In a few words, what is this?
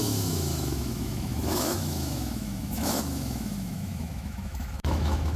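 truck engine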